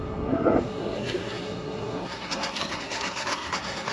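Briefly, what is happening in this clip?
Camping gear being handled at a truck's tailgate and storage tote: light clicks, scrapes and jingling.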